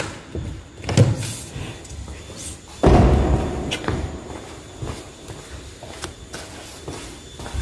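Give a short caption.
Thuds, knocks and handling noise inside a car, at uneven intervals.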